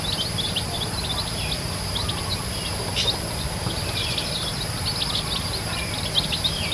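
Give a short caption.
Newly hatched chicken chicks peeping: short, high, falling peeps, often in quick runs, over a steady low hum.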